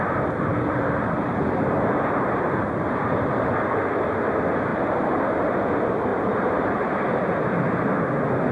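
Boeing 747 jet engines at takeoff power during the takeoff roll: a loud, steady jet roar.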